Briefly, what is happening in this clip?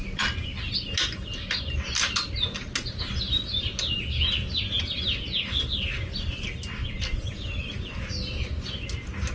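Small birds chirping in runs of short, falling notes.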